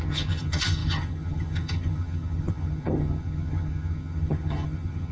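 Handling noise from a phone being carried and turned by hand: a steady low rumble with a few scrapes and clicks, the sharpest about a second in and a few more later.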